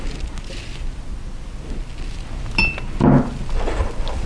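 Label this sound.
paintbrush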